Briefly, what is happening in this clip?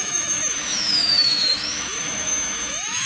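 High-speed air-turbine dental handpiece running with a steady high whine over a hiss of air, grinding a plastic typodont molar down for a crown preparation.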